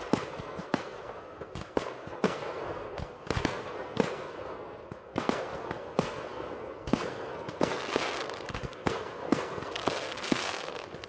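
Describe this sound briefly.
Fireworks finale barrage: aerial shells bursting in rapid succession.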